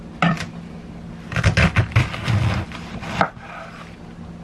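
Knife cutting through cabbage against a cutting board: one early cut, a quick run of several cuts in the middle, and a single sharp knock near the end.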